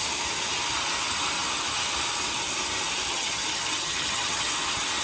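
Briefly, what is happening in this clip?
Large sawmill band saw cutting lengthwise through a teak log: a steady, even mechanical buzz with a rattling edge.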